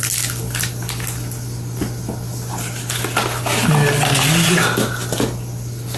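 Scattered light clicks and rustles of packaging and accessories being handled, over a steady low hum. A brief murmured voice comes in about four seconds in.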